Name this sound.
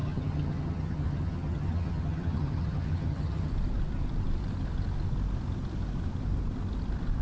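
motorboat engine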